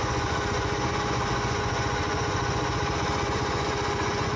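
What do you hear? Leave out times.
Steady riding noise of a mountain bike picked up on the action camera's microphone, a dense rumble of rolling tyres and air.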